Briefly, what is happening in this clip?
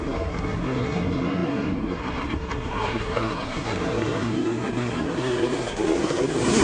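Late Model V8 stock cars' V8 engines racing round the oval.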